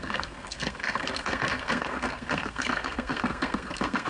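Handling of a cardboard fast-food box: a quick, irregular run of small taps, clicks and scrapes.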